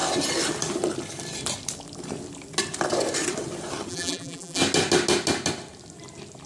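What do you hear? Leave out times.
Metal spoon stirring and scraping chicken and masala in an aluminium pot as they fry down (bhuna), with sizzling and clinks of metal on metal.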